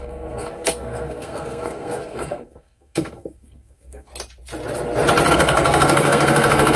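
Electric sewing machine stitching fabric. It runs, stops for about two seconds with a few small clicks, then starts again louder with a rapid, even stitching rhythm.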